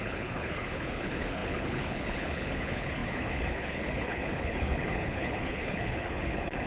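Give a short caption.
W7 series Shinkansen train pulling out of the station past the platform: a steady running rumble of the moving cars.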